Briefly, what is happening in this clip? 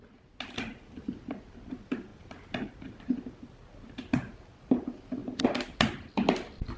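Scattered clicks, knocks and rustling as wires are handled and routed through a hard plastic speaker cabinet.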